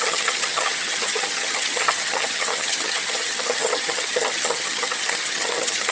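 Steady rain falling, an even hiss with many close drops ticking irregularly on nearby surfaces.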